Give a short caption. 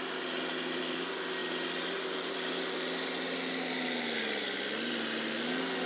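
D-50 crawler bulldozer's diesel engine running steadily while the blade pushes earth.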